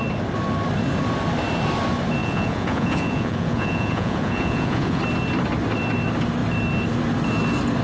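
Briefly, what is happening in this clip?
Case CX75C SR mini excavator's diesel engine running under load while it digs and swings its bucket. Over it, backup alarms beep rapidly.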